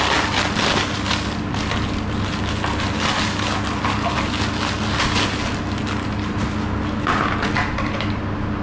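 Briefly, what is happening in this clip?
Clear plastic bag crinkling and crackling as hands handle a packaged item and pull it out of its wrapping, in irregular rustling bursts.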